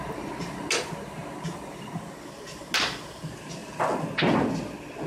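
Sharp clacks of pool balls striking: two loud ones about two seconds apart, then softer knocks near the end.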